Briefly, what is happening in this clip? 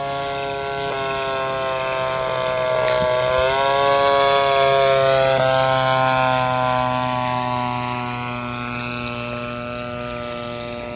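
Giant-scale RC model airplane's single-cylinder two-stroke gas engine and propeller at high throttle as the plane flies around, the note rising and falling in pitch with its manoeuvres.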